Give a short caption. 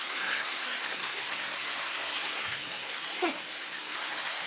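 Steady rushing of a flowing stream's water.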